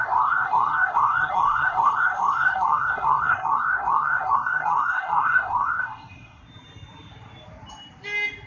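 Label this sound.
siren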